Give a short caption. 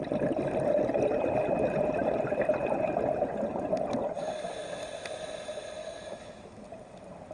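Scuba diver breathing through a regulator underwater.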